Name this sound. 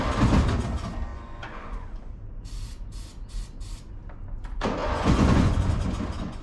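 lawn mower engine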